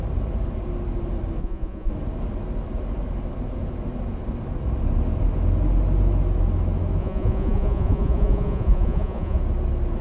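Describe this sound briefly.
Toei city bus heard from inside the cabin while driving: a steady low engine and road rumble, with a drivetrain whine that rises and falls several times as the bus speeds up and slows.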